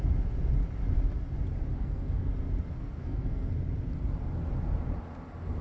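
Low, steady rumble of a pickup truck's engine and tyres heard from inside the cab while it drives along a snow-covered road.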